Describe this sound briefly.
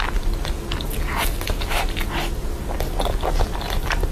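Close-miked chewing and mouth sounds of someone eating a soft, fruit-filled pastry, with irregular small clicks and smacks, picked up by a clip-on lapel microphone.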